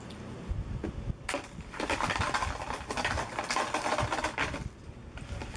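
Plastic snack and candy wrappers being handled and crinkled: a sharp click nearly one and a half seconds in, then dense crackling for about three seconds.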